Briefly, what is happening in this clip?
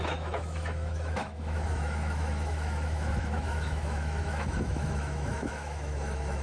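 Diesel engine of a compact track loader running steadily as it drives a belling-bucket drill tool into a footing hole.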